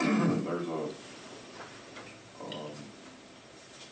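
A man's voice: a loud, short vocal sound in the first second, then a brief quieter utterance near the middle.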